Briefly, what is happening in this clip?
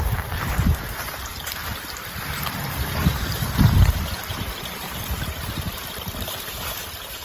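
Wind buffeting the microphone.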